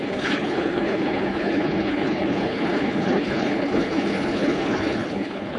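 Inverter welder's cooling fan running with a steady whirring drone and a faint hum while the welder feeds current through the connector test board, with a light click about half a second in.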